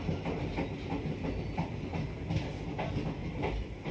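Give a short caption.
Express train coach running on the rails, heard from inside near the vestibule: a steady rumble of wheels on track with continual clickety-clack and rattling of the carriage.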